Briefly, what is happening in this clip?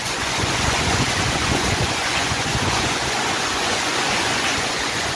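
Storm wind rushing through the trees in gusts, with wind buffeting the phone's microphone.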